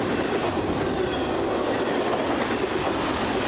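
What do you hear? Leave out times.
CSX intermodal freight train passing close by at speed.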